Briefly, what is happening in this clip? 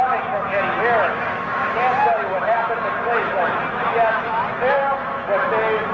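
Men's voices talking throughout, too unclear to make out, over a steady low hum.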